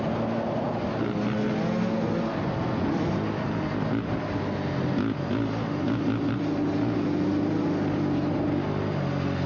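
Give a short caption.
Dirt bike engine running at changing revs while being ridden, its pitch holding steady for stretches and gliding up and down.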